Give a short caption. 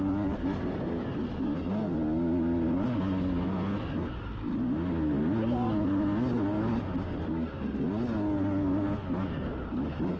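Two-stroke dirt bike engine under way on a trail, revving up and falling back over and over as the throttle is opened and closed.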